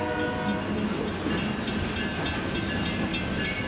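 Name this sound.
freight train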